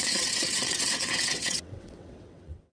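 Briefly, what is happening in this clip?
Water poured from a plastic bottle into a glass with ice.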